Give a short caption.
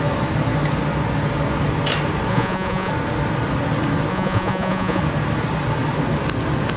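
A steady mechanical hum with a low drone.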